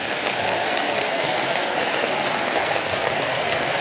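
Audience applauding: dense, steady clapping that builds over the first half second and then holds.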